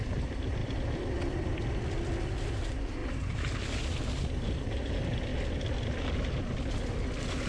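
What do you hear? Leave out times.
Wind rushing over a chest-mounted GoPro's microphone on a fast mountain-bike descent, with steady tyre rumble on dirt singletrack and the bike's frequent small clicks and rattles over bumps.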